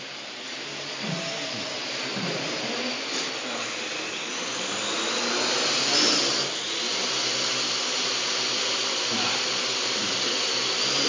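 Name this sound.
quadcopter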